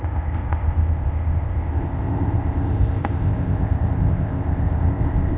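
Engine of a work vehicle running steadily at idle, heard from inside its cab: a continuous low rumble with a steady hum, and one faint click about three seconds in.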